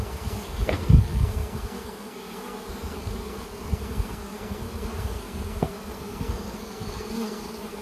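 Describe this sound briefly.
Honey bees buzzing in a steady hum around an opened hive, with a few sharp knocks as wooden hive frames and boxes are handled.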